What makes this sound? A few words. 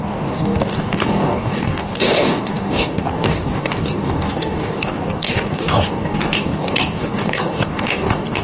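chewing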